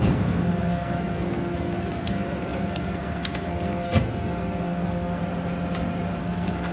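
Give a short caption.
Hydraulic baling press running.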